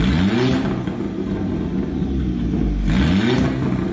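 Volkswagen Beetle Turbo's turbocharged four-cylinder engine through an Akrapovic exhaust, stationary at idle and blipped twice: a quick rev up and back down just after the start and again about three seconds in, settling back to idle in between.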